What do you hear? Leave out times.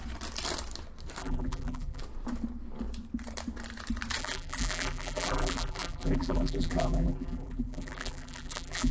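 Baseball card pack wrappers being torn open and crinkled, an irregular run of crackles and rips with a few sharper snaps.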